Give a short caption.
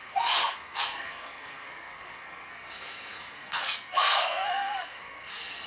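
Sharp, forceful breath bursts of White Crane kung fu.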